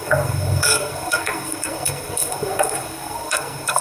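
A spoon stirring yogurt raita in a glass bowl, its edge faintly clicking against the glass in about a dozen light, irregular ticks.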